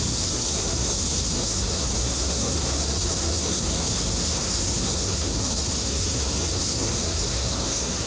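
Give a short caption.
KTX-Eum electric train rolling slowly away along the curved track: a steady low rumble with an even hiss over it.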